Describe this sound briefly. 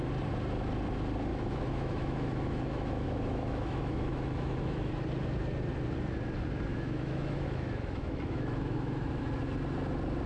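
Royal Enfield Meteor 350's single-cylinder 349 cc engine and exhaust running at a steady cruise on the move.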